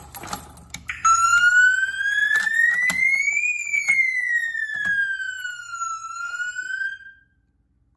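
Keys rattling and clicking in a pull-station lock, then a fire alarm sounder on the addressable system sets off a loud siren tone that glides slowly up, slowly down and starts to rise again. The tone cuts off suddenly about seven seconds in as the alarm is silenced at the panel.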